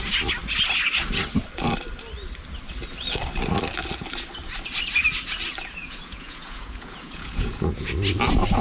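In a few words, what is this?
rustling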